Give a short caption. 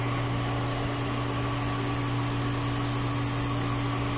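TIG welding on DOM steel roll-bar tubing: the welder and arc give a steady, even hum with a hiss over it.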